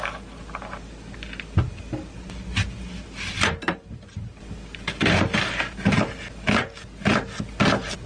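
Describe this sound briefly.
A small kitchen knife chopping vegetables on a plastic cutting board: scattered cuts through corn kernels and onion.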